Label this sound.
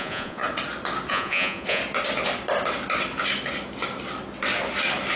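spoon in bowl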